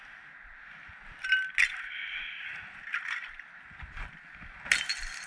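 A few sharp clicks and clinks over a steady hiss: a pair close together about one and a half seconds in, a cluster around three seconds, and one near five seconds, after which the hiss grows brighter.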